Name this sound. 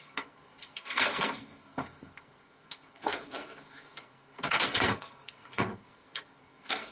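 cat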